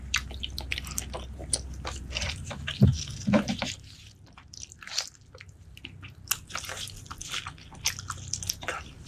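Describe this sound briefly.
Close-miked chewing and biting of braised pork leg, a dense run of short clicks.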